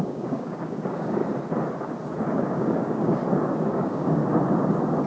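Thunder rolling as a continuous low rumble that grows louder about halfway through.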